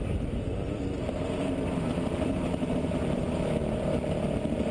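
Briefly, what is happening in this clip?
KTM dirt bike engine running under way, revs rising and falling as the rider works the throttle and gears.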